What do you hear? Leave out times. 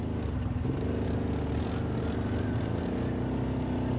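Kawasaki Teryx 750 side-by-side's V-twin engine running as it drives off-road, its note shifting up and down a few times with the throttle.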